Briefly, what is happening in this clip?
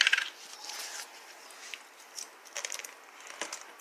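Plastic multivitamin bottle being opened and handled: a run of sharp clicks and taps from the cap and bottle.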